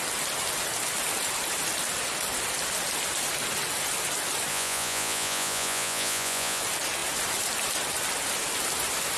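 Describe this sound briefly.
Steady rainfall: a dense, even hiss of countless drops that keeps on without a break or change.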